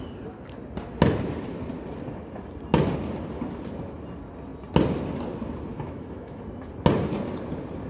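Fireworks going off. There are five loud bangs about two seconds apart, each trailing off in a long fading echo.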